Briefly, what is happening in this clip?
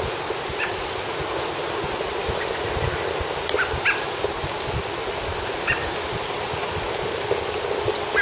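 Cedar waxwings giving many short, very high-pitched calls, scattered through the whole stretch.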